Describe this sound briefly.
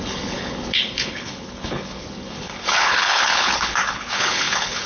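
Saucepan of salted water boiling steadily on a gas burner.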